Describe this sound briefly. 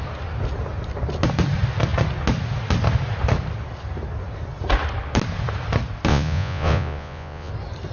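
Fireworks display.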